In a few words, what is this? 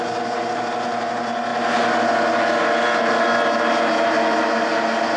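outboard engine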